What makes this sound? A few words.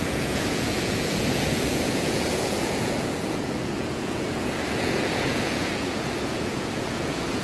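ocean waves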